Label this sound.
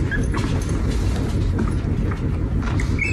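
puppy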